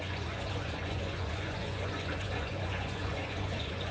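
Steady rush of running water with a low, constant hum underneath.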